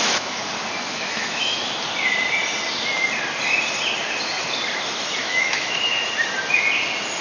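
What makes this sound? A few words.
outdoor ambience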